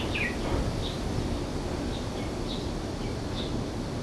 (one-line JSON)
{"title": "福正宮, 大溪區Taoyuan City - wind and bird", "date": "2017-08-08 16:46:00", "description": "Small temple, wind, bird, Construction sound\nZoom H2n MS+XY", "latitude": "24.91", "longitude": "121.31", "altitude": "66", "timezone": "Asia/Taipei"}